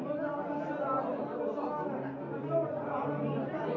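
Several people talking at once: overlapping chatter of a small gathering, with no one voice standing out.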